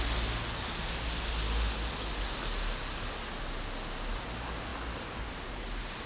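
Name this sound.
wind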